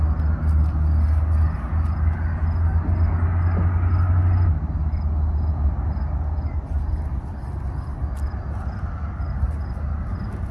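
Outdoor ambience: a steady low rumble with faint high chirps repeating evenly about twice a second.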